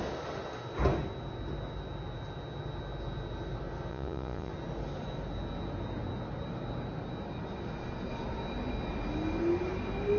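Singapore MRT train heard from inside the carriage: the sliding doors shut with a single knock about a second in, then a steady low rumble and hum. Near the end a rising whine sets in as the traction motors pull the train away.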